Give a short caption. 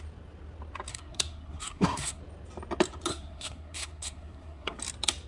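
Ratchet wrench and socket extension clicking and clinking in irregular bursts, metal on metal.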